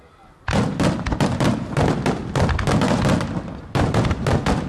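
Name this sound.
fireworks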